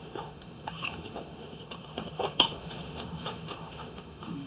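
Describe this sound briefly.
A person biting into and chewing crispy fried chicken wings: faint crunching and chewing, with a few sharper crunching clicks now and then.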